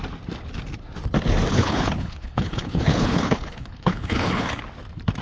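A small shovel pushing and scooping through dumpster trash, crinkling and rustling plastic bags and snack packets in about four or five strokes, with sharp clicks and knocks between them.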